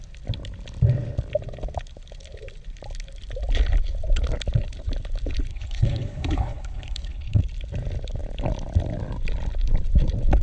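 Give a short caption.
Underwater sound through a waterproofed action camera: muffled water movement and a low rumble that swells and fades.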